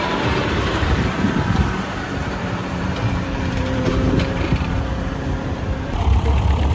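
John Deere 6155R tractor engine running steadily as it pulls a reversible plough through stubble. Near the end the sound cuts to a deeper, pulsing low rumble.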